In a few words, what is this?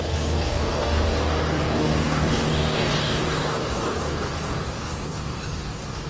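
engine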